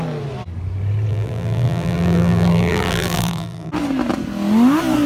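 Performance car engines accelerating hard past one after another: one engine's pitch climbs for a couple of seconds, then after a short break another car revs up and its pitch drops as it goes past.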